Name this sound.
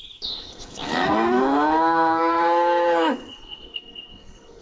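engine, birds, cattle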